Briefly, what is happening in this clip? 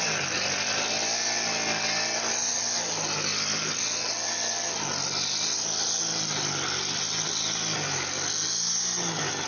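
Brush cutter with a nylon line head running at high speed while cutting grass, its engine pitch wavering up and down, with a high hiss from the spinning line.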